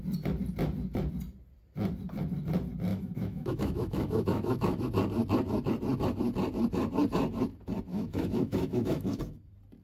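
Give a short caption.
Hand saw cutting through a plywood sheet in steady back-and-forth strokes.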